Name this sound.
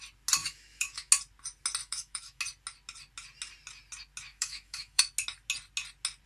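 kitchenware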